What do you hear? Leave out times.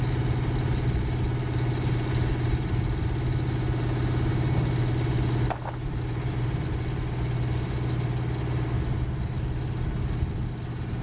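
Diesel engine of a mobile hydraulic crane running steadily, powering the hydraulics as it lifts a steel roof truss.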